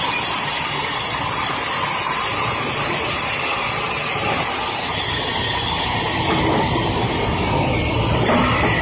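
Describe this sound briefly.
Handheld angle grinder grinding a weld on a steel plate: a low rumble.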